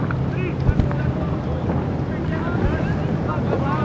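Wind buffeting the microphone over a boat's motor running steadily, with faint distant voices calling out.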